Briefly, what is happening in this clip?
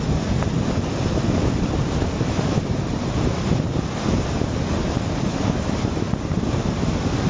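Steady wind noise buffeting the camera's microphone, mixed with the low rumble of tyres and road from a car driving at freeway speed.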